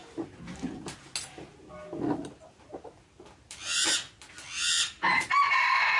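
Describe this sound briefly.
A rooster crows several times.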